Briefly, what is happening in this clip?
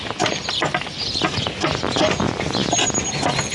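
Knife mincing garlic on a wooden cutting board.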